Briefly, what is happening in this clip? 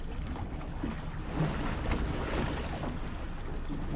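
Small fishing boat at sea: a steady low engine rumble, with wind buffeting the microphone and the sound of waves.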